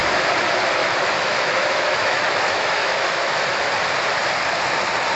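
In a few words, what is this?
model train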